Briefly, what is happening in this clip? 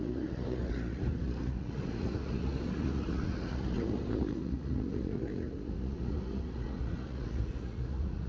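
Motorcycle engine running under way with wind and road noise, its note rising and falling a few times as the bike speeds up and slows in traffic.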